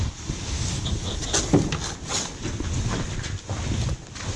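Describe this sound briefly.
Handling noise from a body-worn camera: clothing rubbing on the microphone, with scattered knocks and scrapes as a person clambers through a wall hatch onto a debris-covered floor. The noise starts suddenly and keeps going, dense and rumbling.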